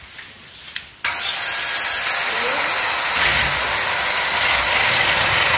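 A few faint clicks, then about a second and a half in an electric hand mixer switches on abruptly and runs steadily, its beaters working flour, butter and egg into a cookie dough.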